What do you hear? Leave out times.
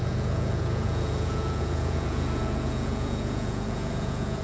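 Freight train rolling past with the steady low drone of a diesel locomotive working as a rear helper, shoving the train along, over the rumble of the cars' wheels on the rails.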